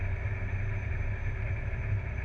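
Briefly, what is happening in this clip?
Air Tractor 402B's PT6A turboprop engine and propeller running steadily at taxi power, heard from inside the cockpit.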